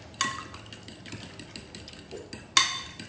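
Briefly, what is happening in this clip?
Metal fork beating eggs in a white ceramic dish: a quick, irregular ticking of the tines against the dish.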